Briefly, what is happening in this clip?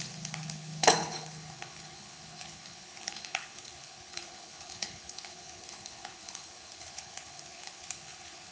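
Crumbled fish roe stir-fry frying softly in oil in a nonstick kadai while a steel spoon stirs it. A few sharp clicks and scrapes of the spoon against the pan stand out.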